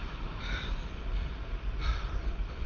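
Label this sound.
breathing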